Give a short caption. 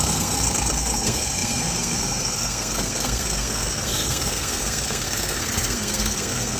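Road traffic in a slow jam, with a vehicle engine idling steadily.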